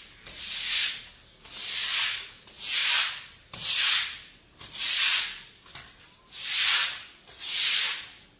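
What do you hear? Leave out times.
Stiff-bristled long-handled brush scrubbing wet, soapy concrete paving stones in steady back-and-forth strokes.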